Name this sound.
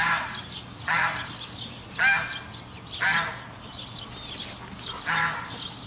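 poultry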